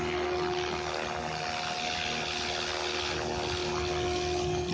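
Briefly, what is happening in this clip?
SAB Goblin 500 electric RC helicopter in flight: the whine of its Quantum 4120 brushless motor and rotor blades.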